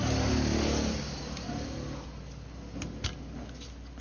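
A motor vehicle going past, its engine note dropping and fading over about two seconds, followed by a few light clicks.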